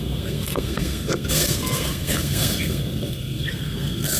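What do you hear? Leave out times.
Wooden trap pieces being handled and fitted together.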